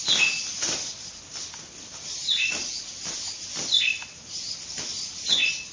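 Hobby servos of a 3D-printed hexapod robot whirring in short bursts as its legs step, each burst a click followed by a brief high two-note whine, repeating every second or so.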